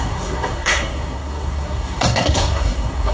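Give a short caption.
Food sizzling in a pot as it is stirred, a utensil scraping and clinking against the pot several times, over a steady low hum.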